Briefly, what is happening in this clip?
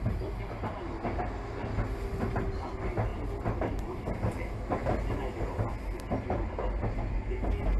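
Kagoshima City Tram streetcar running along its track, heard from inside the car: a steady low rumble with irregular clicks and knocks of the wheels on the rails.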